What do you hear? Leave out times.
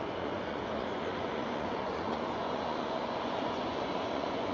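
Airbus A340-600's four Rolls-Royce Trent 500 jet engines running at taxi power: a steady rushing hum with a faint high whine.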